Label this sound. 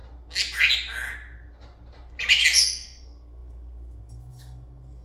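parrot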